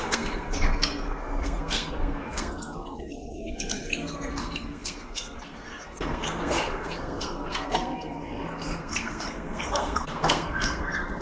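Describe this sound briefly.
Two people eating chicken curry and rice with their hands: close chewing and crunching with irregular sharp clicks, over a low steady hum.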